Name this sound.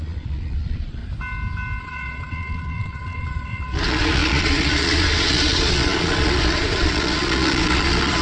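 steam whistle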